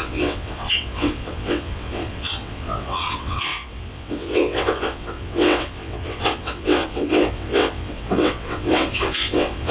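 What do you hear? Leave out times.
Raw carrot stick being bitten and chewed.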